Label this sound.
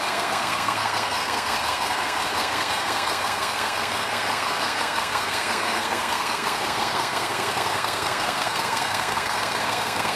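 motorcycle engine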